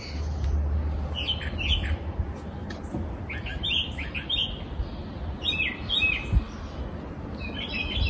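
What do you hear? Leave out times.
Wild songbirds chirping and singing, many short calls and trills overlapping throughout.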